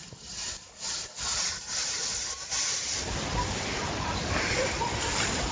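Tall grass swishing in quick, uneven strokes as it is pushed through on foot. About two and a half seconds in, this turns into a continuous rustle.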